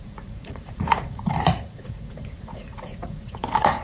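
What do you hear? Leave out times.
A puppy chewing and biting raw carrot: irregular crisp crunches as its teeth break the carrot.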